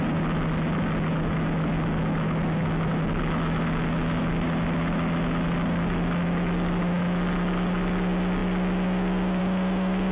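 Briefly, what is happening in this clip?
Sport motorcycle engine running hard at high, near-steady revs on a high-speed run, heard from the bike under heavy wind rush.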